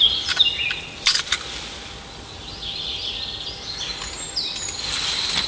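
Woodland songbirds singing, with short chirps and trills near the start and again in the latter half, and a single sharp click about a second in.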